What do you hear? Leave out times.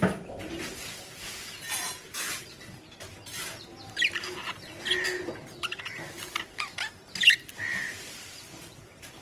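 Pet budgerigars chirping and chattering in short, scattered bursts of high chirps, with brief pauses between.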